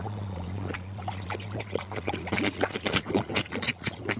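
Koi splashing and slurping at the water surface as they crowd and mouth at a hand feeding them: a rapid run of short wet splashes that thickens about one and a half seconds in. A steady low hum runs underneath.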